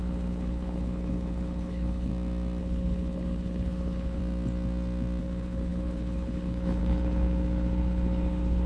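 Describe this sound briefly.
Steady electrical mains hum on the meeting-room sound system, with a few faint handling or movement noises early on.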